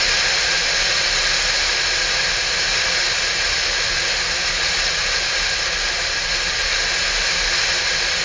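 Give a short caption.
Porsche 911 (996) flat-six engine driving at speed.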